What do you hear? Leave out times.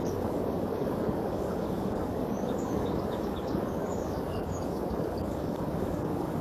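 Steady outdoor rain-and-wind noise picked up by the nest camera's microphone.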